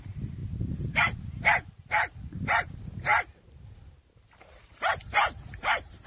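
A schnauzer barking excitedly while a trout is on the line: short, high-pitched barks about two a second, in two runs broken by a pause of about a second and a half in the middle.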